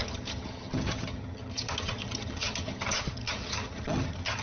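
Kitchen knife cutting the core out of a head of white cabbage: irregular crisp crunches and clicks as the blade works through the firm leaves, a few of them louder, about a second in and near the end.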